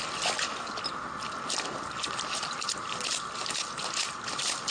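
Fishing net being hauled by hand out of a hole in the ice: an irregular string of sharp clicks and taps, more frequent after the first second or so, over a steady hiss.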